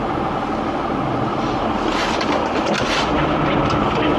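Steady low rumble of a car's engine and tyres on a slushy road, heard from inside the cabin, with a few light clicks about halfway through.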